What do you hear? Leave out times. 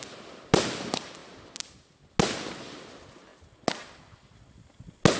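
A 1-inch, 16-shot consumer fireworks cake firing.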